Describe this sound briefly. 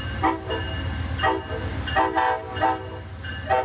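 Passenger diesel locomotive horns blowing chords.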